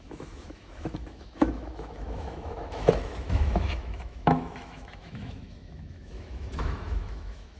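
A cardboard gift box being handled and its lid pulled off: several sharp knocks with scraping and rustling of cardboard between them.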